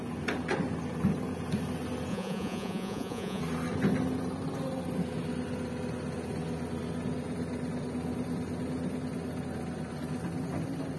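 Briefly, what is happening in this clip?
Diesel engines of a Mitsubishi Colt Diesel dump truck and a Hyundai excavator running steadily, with a few sharp knocks and clanks now and then.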